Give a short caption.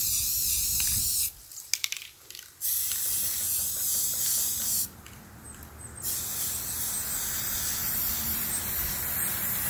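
Aerosol spray paint can hissing in long passes.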